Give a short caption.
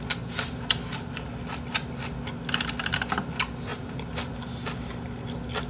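A person chewing food close to the microphone.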